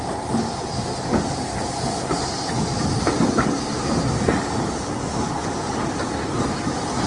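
Passenger coaches of a steam-hauled train rolling past at close range, their wheels knocking irregularly over rail joints, with steam hissing from beneath the coaches.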